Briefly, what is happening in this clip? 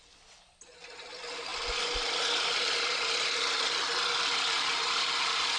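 Manual push reel mower being pushed through grass, its spinning reel blades whirring steadily as they clip.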